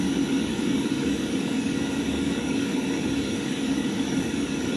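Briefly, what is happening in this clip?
Gas forge burner running with a steady rushing noise and a low hum, heating a knife blade to hardening temperature.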